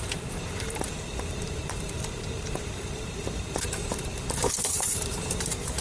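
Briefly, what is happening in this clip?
Small scattered clicks and light metallic taps of pliers and soft wire being worked around a cord as the wire coil is tightened.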